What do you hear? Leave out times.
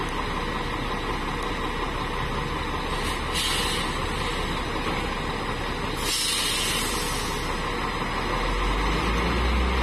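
Zoomlion QAY200 all-terrain crane's diesel engine running while it is driven up onto a low loader deck.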